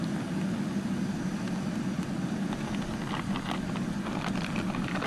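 Steady rushing of a gas canister stove burner with a pan of oil and spices frying on it. From about three seconds in come short crinkles and ticks of a plastic bag being picked through.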